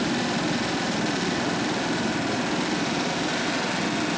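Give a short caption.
Pneumatic rivet gun hammering hot steel rivets into a ship's hull plates, a continuous rapid rattle of blows.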